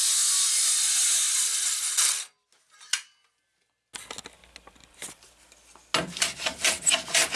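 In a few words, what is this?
circular saw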